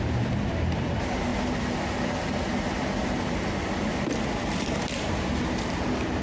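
Steady rumble of street traffic, with two sharp knocks a little after halfway, less than a second apart.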